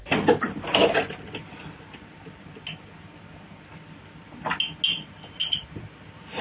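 Drinking glass of iced coffee clinking: a few light, ringing clinks about four and a half seconds in, with softer handling knocks before and after.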